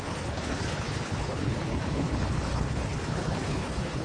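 Busy city street traffic: cars and motor scooters passing close by, a steady low rumble of engines and tyres.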